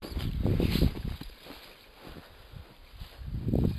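Wind buffeting the camera's microphone outdoors: an uneven low rumble that surges through the first second, dies down, and surges again near the end.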